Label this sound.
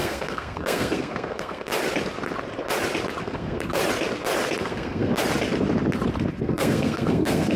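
fireworks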